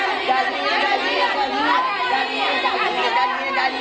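A crowd of young children's voices talking and calling out over one another at once, a continuous, loud clamour.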